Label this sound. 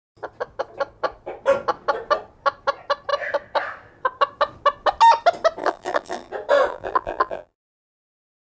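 chicken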